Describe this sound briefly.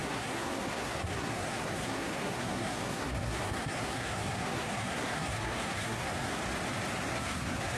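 Waterfall.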